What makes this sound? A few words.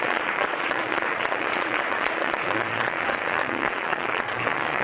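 crowd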